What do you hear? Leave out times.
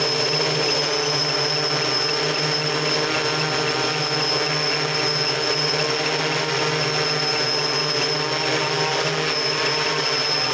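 Electric motors and propellers of an octocopter running steadily in flight, heard close up from on board: many steady humming tones with a thin high whine on top.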